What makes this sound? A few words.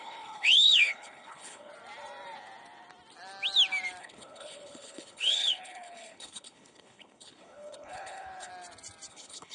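sheep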